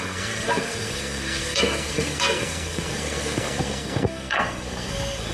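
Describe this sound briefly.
A whisk stirring a white sauce of milk, butter and flour in a stainless steel pot over the heat, with several sharp metallic clinks of the pot and utensils.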